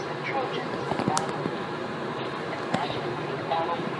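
Indistinct background chatter over steady room noise, with a sharp click about one and a half seconds in and a fainter one near the end.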